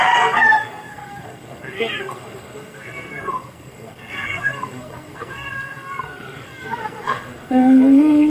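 An animal crying repeatedly: a louder falling cry just after the start, then faint short pitched cries about once a second. Near the end a person starts humming a low, steady note.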